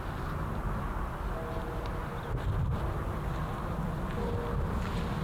Tateiricho, Moriyama, Shiga Prefecture, Japan - New Year 2017 Temple Bells and Fireworks
New Year's Eve temple bells, car traffic, and a few trains. At midnight fireworks announce the beginning of 2017, and a jet aircraft passes overhead. Recorded with an Audio-Technica BP4025 stereo microphone and a Tascam DR-70D recorder, both mounted on a tripod.